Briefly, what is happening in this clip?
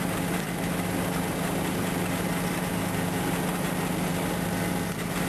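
Challenger II ultralight amphibian's engine and propeller running steadily at taxi power, heard from inside the cockpit.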